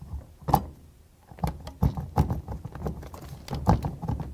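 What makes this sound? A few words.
dishwasher pump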